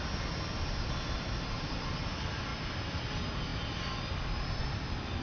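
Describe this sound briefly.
Aircraft passing overhead.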